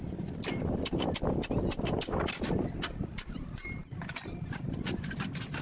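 Irregular metallic clinks and knocks of a steel suspension control arm and hand tools being handled, over a low rumble.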